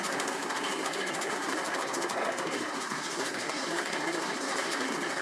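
Gas-detector cabinet being shaken on a vibration test rig: a steady, fast buzzing rattle of the enclosure and its fixture.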